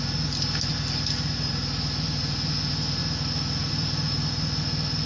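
A truck's engine idling steadily, heard inside the cab, with a constant high whine over the low hum. A few faint clicks about half a second in.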